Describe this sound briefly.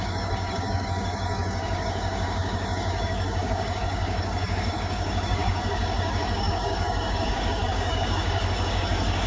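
WDG4D diesel-electric locomotive's EMD 16-cylinder two-stroke engine running under load as it pulls a RO-RO freight train away, with a low rumble and steady engine tones. The sound grows slowly louder as the loaded wagons roll past.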